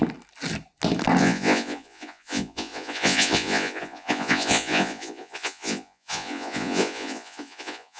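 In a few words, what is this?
slime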